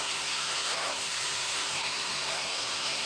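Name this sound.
scraping, angle grinder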